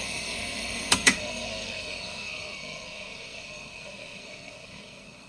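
Seagate ST9144A 128MB 2.5-inch IDE hard drive (3450 rpm, three platters) whining steadily at idle. About a second in come two sharp clicks as it powers down. Its whine then falls in pitch and fades as the platters spin down.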